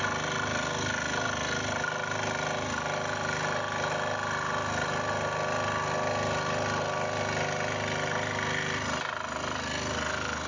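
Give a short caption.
Scroll saw running steadily, its fine blade stroking rapidly up and down as it cuts tight curves in thin wood fed by hand.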